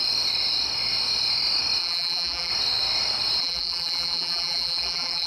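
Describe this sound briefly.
Crickets chirping at night in a steady high trill.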